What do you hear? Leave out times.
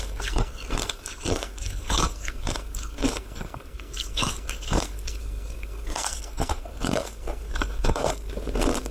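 Matcha-dusted ice being bitten and chewed close to a clip-on microphone.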